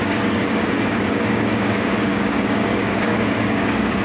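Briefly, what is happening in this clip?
Steady machine hum, like a motor running in a kitchen.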